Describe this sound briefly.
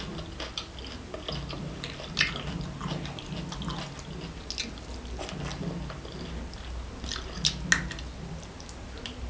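Close-miked chewing with wet lip smacks and mouth clicks as food is eaten by hand.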